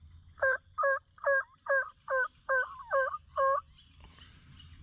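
A series of eight loud turkey yelps, evenly spaced at about two and a half a second, in the rhythm of a hen turkey's yelp.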